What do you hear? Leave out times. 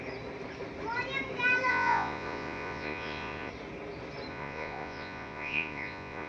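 Small birds chirping faintly in the background: short high chirps repeated all through.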